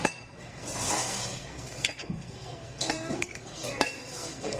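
Metal cutlery clinking against a plate, four or five sharp clinks a second or so apart, over a low murmur of voices.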